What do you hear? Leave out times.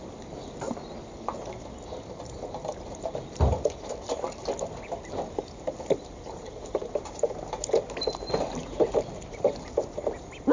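Indian Runner ducklings splashing and dabbling in a shallow tray of water, with duckling calls.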